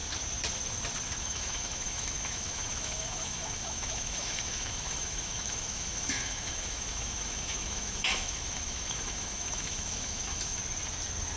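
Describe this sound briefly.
Young black hens clucking softly now and then while foraging, over a faint steady high-pitched hiss. A few sharp clicks come through.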